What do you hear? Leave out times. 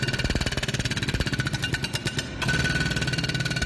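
Pneumatic pick hammering rapidly as it rams refractory castable into a blast furnace iron runner, packing it tight against the runner.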